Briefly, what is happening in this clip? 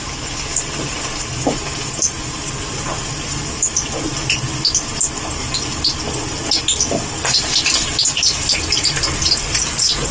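Sliced onions sizzling in hot oil in a non-stick wok.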